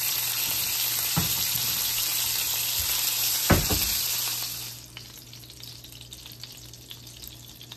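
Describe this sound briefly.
Marinated Filipino barbecue chicken sizzling as it cooks.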